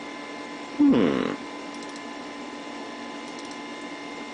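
Steady electrical hum of the running computer setup with a few faint mouse clicks. About a second in, a man gives a short, falling 'hmm'.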